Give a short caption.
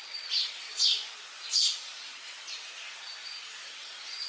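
A few short, sharp bird chirps.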